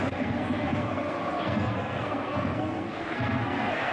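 Football stadium crowd noise: a steady murmur of many voices with low swells, heard as the ambient sound of the match broadcast.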